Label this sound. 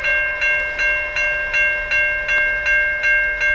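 crossing bell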